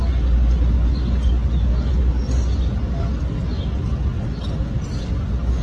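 Outdoor background with a steady low rumble, a faint hum of the crowd and a few faint high chirps; no club strikes the ball.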